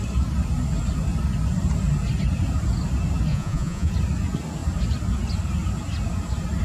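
Low, steady rumble of the Airbus A321's jet engines as the airliner climbs away after takeoff, easing off slightly near the end.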